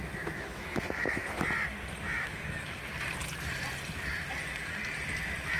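Potato pakoras deep-frying in oil in an iron kadai, a steady sizzle, with a few sharp pops about a second in. Crows caw repeatedly throughout.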